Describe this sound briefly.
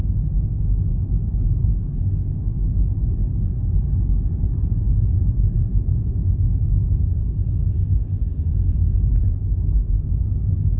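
Steady low-pitched rumble with no distinct events.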